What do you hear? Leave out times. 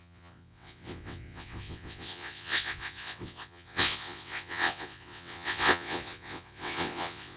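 Foil trading-card pack wrapper being torn open and crumpled in the hands.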